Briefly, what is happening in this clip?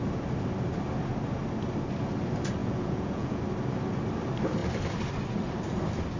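Inside a Hiroden route bus while it drives: steady engine running and road noise, with a few light clicks and rattles.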